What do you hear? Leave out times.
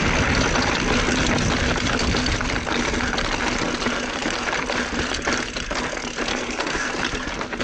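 Wind rushing over a chest-mounted action camera's microphone and a mountain bike's knobby tyres rolling over loose dirt and rocks on a descent, with many small clicks and rattles from the bike over the bumps.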